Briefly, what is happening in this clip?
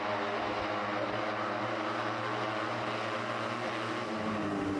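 Fiat 126p rally car's air-cooled two-cylinder engine running at held, steady revs through long stretches.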